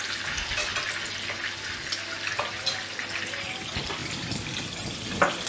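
Smoked pork ribs sizzling in hot oil in a frying pan, with a few sharp clicks of metal tongs against the pan, the strongest near the end.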